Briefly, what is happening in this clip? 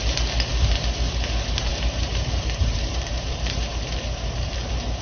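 Whole garlic cloves and ginger sizzling in shallow hot oil in a nonstick wok, infusing the oil.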